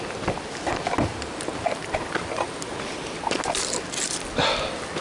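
Footsteps crunching on a gravel and dirt track as someone walks uphill: irregular crunches that come quicker in the second half, with breathing close to the microphone.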